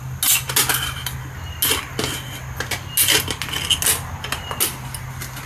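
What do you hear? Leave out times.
Scissors snipping around the tops of aluminium beer cans, a long irregular run of sharp crunching clicks as the blades cut through the thin metal.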